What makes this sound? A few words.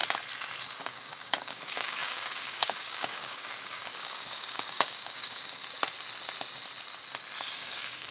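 frying food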